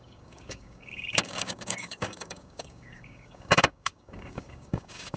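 Metal clinks, knocks and scrapes as the cooking grate of a Big Green Egg ceramic kamado grill is lifted out with its cast-iron top vent resting on it. The knocks are scattered and uneven; the loudest comes a little before four seconds in.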